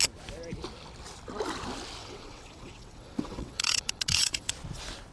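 A musky being played at the side of a boat: bursts of clicking from a baitcasting reel's drag, one of them a little past the middle, and water splashing as the fish thrashes at the surface. Brief low voices come in between.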